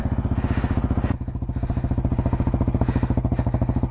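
Yamaha Raptor 700R's single-cylinder four-stroke engine idling at a steady pitch, with a single knock about one and a half seconds in.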